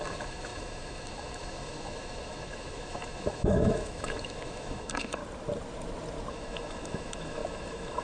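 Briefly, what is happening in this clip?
Underwater sound picked up through a camera's waterproof housing.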